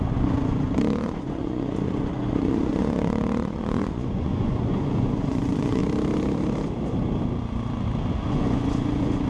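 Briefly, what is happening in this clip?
KTM 450 EXC's single-cylinder four-stroke engine running under way on a trail ride, its pitch stepping up and down with throttle and gear changes.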